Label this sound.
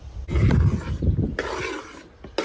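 knocking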